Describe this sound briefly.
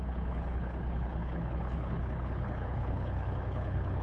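A Ford LTL9000 dump truck's diesel engine runs at raised speed with a high whine.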